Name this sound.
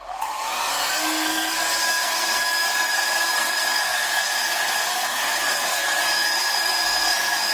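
cooling fan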